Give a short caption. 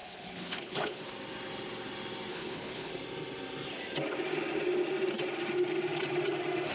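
Machine-shop noise with a low hum during the hoist lift.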